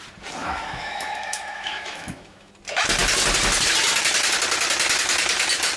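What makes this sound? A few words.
airsoft gun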